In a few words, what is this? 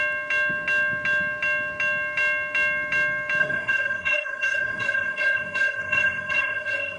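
level crossing bell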